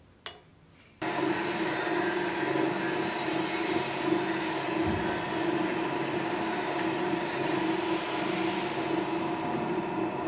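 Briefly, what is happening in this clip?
Drill press running steadily, its bit boring into a small block of wood clamped in a vise.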